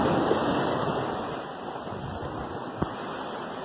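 Sea surf breaking and washing over shore rocks, loudest in the first second and a half and then easing off. A single sharp knock about three seconds in.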